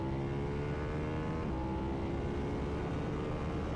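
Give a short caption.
Ducati 1299 Panigale S Anniversario's L-twin engine, heard from the rider's seat, accelerating through the gears with its pitch climbing.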